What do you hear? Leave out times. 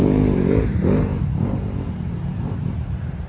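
Dirt bike engines revving.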